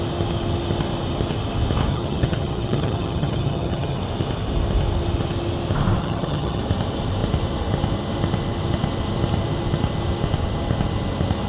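Pulsed TIG welding arc on stainless steel, a fusion weld without filler rod: a steady buzz with a regular beat of about two to three pulses a second.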